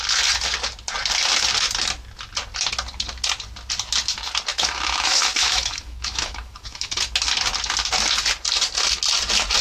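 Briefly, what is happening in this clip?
Plastic wrapper of a Popin' Cookin' candy-kit packet crinkling as it is torn open and handled, in irregular crackly bursts with short pauses.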